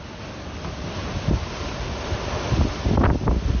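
Strong gusty wind buffeting the microphone, the gusts building and at their strongest about three seconds in.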